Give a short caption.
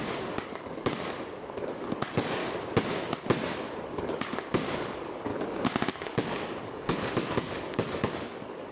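PXB202C multi-shot firework cake firing.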